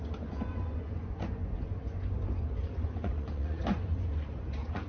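Cooking oil being poured from plastic bottles into a large cast-iron kazan, over a steady low rumble, with a few sharp clicks and taps from the bottles and pot.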